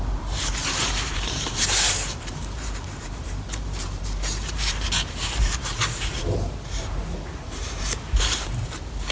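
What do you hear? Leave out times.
Pages of a handmade-paper sketchbook being turned and pressed flat by hand.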